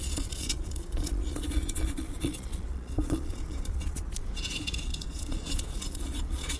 OWI Putting out cigarette
The sound of a cigarette being put out
on a tin can
lungs, ash, cigarette, fire, smoking, smoke, OWI